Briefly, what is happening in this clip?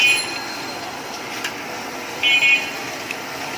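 Eggplant and potato fritters sizzling steadily in a wok of hot oil.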